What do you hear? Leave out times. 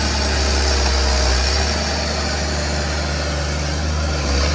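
John Deere 650G crawler dozer's diesel engine running steadily as the machine pushes its blade through brush and soil.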